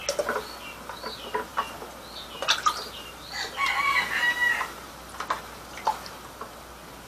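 A rooster crowing once in the middle, with a few shorter chicken calls before it. Light clicks and knocks of equipment being handled are scattered around it.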